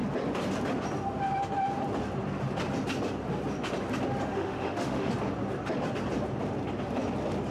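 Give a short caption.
Two-foot narrow-gauge passenger train rolling along, heard from aboard an open car: a steady rumble of wheels on rails with clicks over the rail joints.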